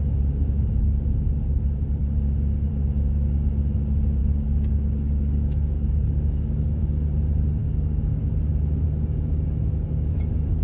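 Mercedes-Benz B-Class car driving at a steady speed, heard from inside the cabin: a constant low drone of engine and road noise, with a few faint clicks.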